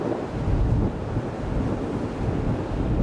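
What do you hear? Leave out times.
Wind buffeting the microphone in an uneven low rumble, over the steady rush of the sea beside a moving ferry.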